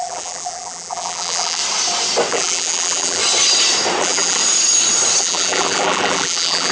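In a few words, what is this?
train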